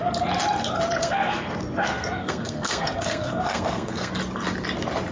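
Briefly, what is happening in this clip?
Close-miked chewing and wet mouth sounds of a man eating soft fried puri with saucy chickpea curry, with many small smacks and clicks. A faint steady low hum sits underneath.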